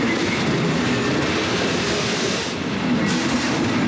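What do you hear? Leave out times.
Loaded timber wagons of a freight train rolling past close by: steel wheels rumbling and clacking over the rails.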